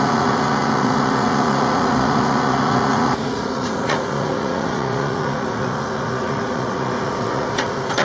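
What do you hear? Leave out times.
A steady machine drone with several steady tones, like an engine or generator running.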